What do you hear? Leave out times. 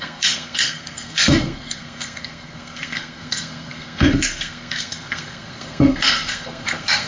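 Small plastic model parts and thin lighting wires handled by hand on a work surface: faint scattered clicks and three soft knocks spread through an otherwise near-silent stretch.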